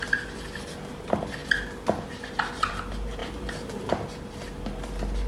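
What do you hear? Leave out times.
Marker pen writing on a whiteboard: faint short squeaks and taps of the tip on the board as each stroke is made.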